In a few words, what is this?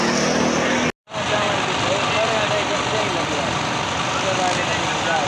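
rally car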